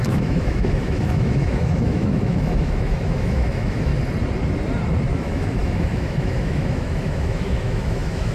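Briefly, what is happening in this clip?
Low, steady rumble of an LNER Azuma high-speed train at a station platform, with wind buffeting the microphone.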